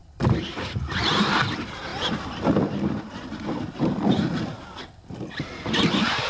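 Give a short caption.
Radio-controlled monster truck's motor and drivetrain revving in short bursts, the pitch rising and falling, with brief pauses in between.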